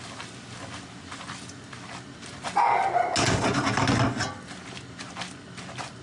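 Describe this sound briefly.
Spaghetti with cream being tossed in a nonstick frying pan on a gas hob, the pan shaking and scraping on the grate in several short bursts.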